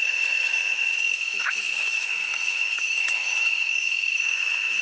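Steady chorus of night insects, a continuous high trill. One sharp snap sounds about one and a half seconds in.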